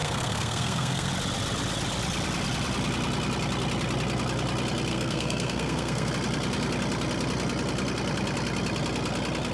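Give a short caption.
Minneapolis-Moline 605 cubic inch six-cylinder magneto engine, just fired up, running steadily at idle.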